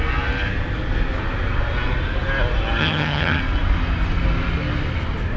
Silverstone Circuit, Towcester, UK - british motorcycle grand prix 2021 ... moto grand prix ...
moto grand prix qualifying two ... wellington straight ... dpa 4060s to Zoom H5 ...